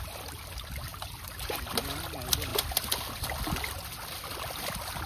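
Outdoor water splashing and trickling over a low rumble, with a few sharp clicks; a voice sounds faintly about two seconds in.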